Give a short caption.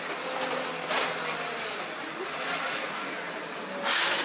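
Atlas scrap material handler running steadily while its orange-peel grab handles crushed scrap metal.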